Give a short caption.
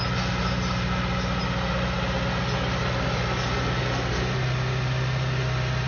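Small crawler bulldozer's diesel engine running steadily as it pushes dirt.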